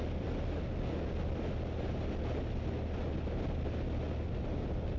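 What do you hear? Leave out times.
Heavy, steady wind noise on the microphone of a moving 2005 Suzuki SV650, with the bike's 645 cc V-twin engine running at an even cruise underneath.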